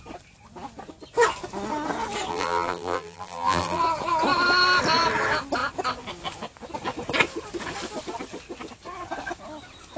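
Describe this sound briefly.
A flock of white silkie chickens clucking.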